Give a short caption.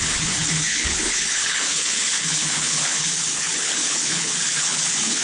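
Garden hose spraying water onto the floor inside an enclosed cargo trailer: a steady hiss of spray.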